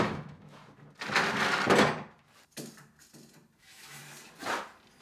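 Plywood sheets being handled and set against a wall: a series of wooden knocks and thuds, the loudest about one and a half seconds in.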